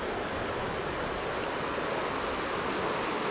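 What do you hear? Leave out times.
Steady rush of river water flowing, an even noise with no bird calls heard over it.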